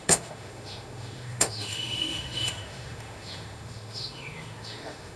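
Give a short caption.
Birds chirping repeatedly in the background, with sharp clicks and smacks from eating rice and fish by hand off a steel plate, about eight of them.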